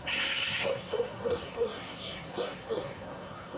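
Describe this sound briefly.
Bird calls.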